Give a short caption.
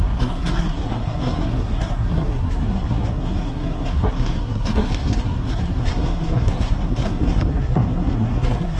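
Wind rushing over the microphone of a camera on a moving bicycle, a steady rush mixed with tyre noise on a concrete road.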